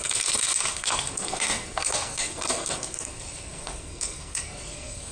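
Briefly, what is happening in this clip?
Small plastic toy cars being pressed and pushed along a tabletop, with spells of rapid clicking and rattling, mixed with the crinkle of the plastic blister packaging being handled.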